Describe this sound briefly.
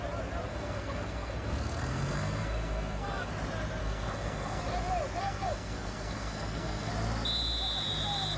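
Tractor diesel engines idling under the chatter of a large crowd.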